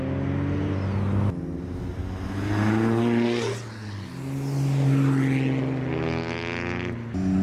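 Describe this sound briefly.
Modified tuner cars pulling away one after another, each engine revving up and dropping back as it passes.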